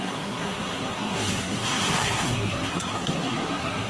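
Steady outdoor ambience by open water, mostly wind noise on the microphone, swelling a little in the middle.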